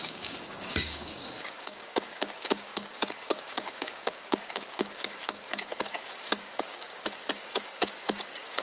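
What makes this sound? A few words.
hand pick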